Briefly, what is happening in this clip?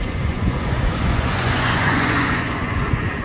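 Distant rushing roar of an Airbus A380's jet engines as it flies over, with wind rumbling on the microphone.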